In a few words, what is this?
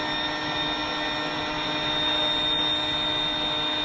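air pump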